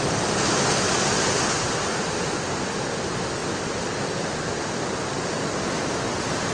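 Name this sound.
ocean surf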